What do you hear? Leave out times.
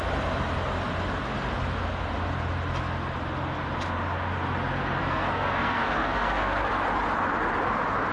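Road traffic on a town street.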